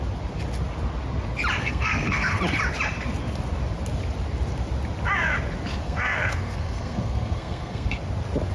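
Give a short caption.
Crows cawing.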